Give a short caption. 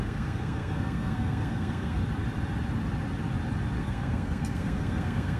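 Steady engine and air rumble inside the passenger cabin of a Boeing 757-200 airliner.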